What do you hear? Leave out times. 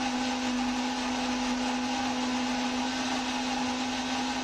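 Kitchen mixer grinder (mixie) grinding green chillies and garlic with a little water into a paste: a few clicks of the jar being handled.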